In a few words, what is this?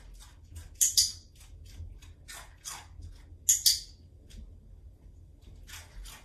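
clicker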